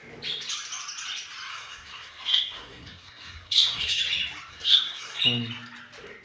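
Budgerigars chirping, a steady run of short high chirps with louder bursts about two and a half, three and a half and four and a half seconds in.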